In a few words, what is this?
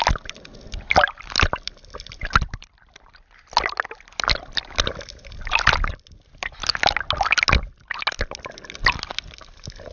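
water splashing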